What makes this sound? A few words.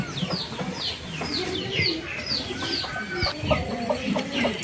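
bird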